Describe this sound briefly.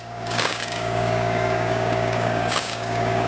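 Excavator drum mulcher spinning and chewing through brush and small trees, its steady high hum over the running diesel engine of the mini excavator. The hum is broken by repeated clattering hits and short dips in pitch as the hammers bite into wood.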